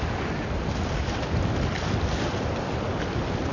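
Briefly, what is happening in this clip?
Wind buffeting the microphone over choppy, breaking inlet water, a steady rushing rumble. A boat's outboard engine runs low underneath as it pushes through the chop.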